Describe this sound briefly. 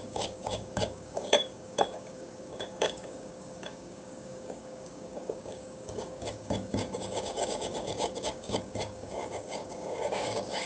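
Stiff brush scrubbing small watch movement parts in a dish of white benzine: quick, irregular brushing strokes with frequent light clicks as the parts knock against the dish, over a faint steady hum.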